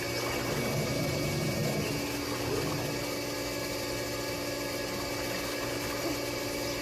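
Steady hum of an above-ground pool's filter pump, with light water splashing from a swimmer.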